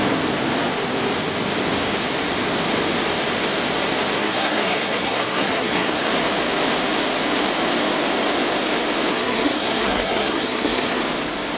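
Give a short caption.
A faint hum.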